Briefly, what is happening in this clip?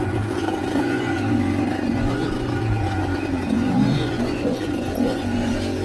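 Kamax KMX 250MT 250cc two-stroke dirt bike engine heard from on the bike while riding. It revs up and down with the throttle, its pitch rising and falling several times.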